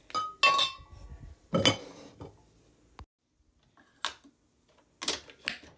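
A ceramic lid clinks on a pink ceramic pumpkin canister with a short ringing note, then knocks once as it settles. Later come sharp plastic clicks as a capsule is set into a Nespresso Vertuo coffee machine, and two clicks near the end as its head is pressed shut and locked.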